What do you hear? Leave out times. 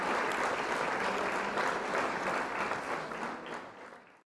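Crowd applauding and cheering.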